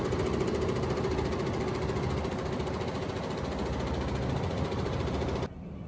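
Multi-head computerized embroidery machine with sequin attachments stitching at speed: a fast, even rattle of needle strokes over a steady hum. It cuts off suddenly near the end, leaving a much quieter background.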